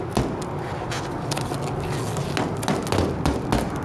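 Plasti Dip rubber coating being peeled off a car hood by hand, making sharp crackling snaps as it comes away from the paint: two near the start, then a quick run of about seven in the second half.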